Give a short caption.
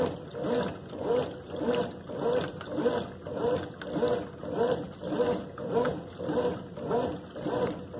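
Consul Maré CWL10 top-loading washing machine agitating a load of cloths in soapy water.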